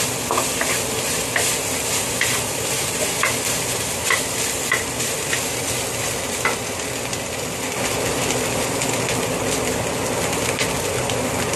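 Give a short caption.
Minced filling sizzling in a hot wok while a wooden spatula stirs it, scraping and tapping against the pan with frequent short clicks over a steady frying hiss.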